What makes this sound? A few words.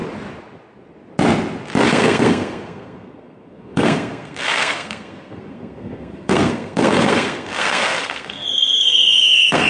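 fireworks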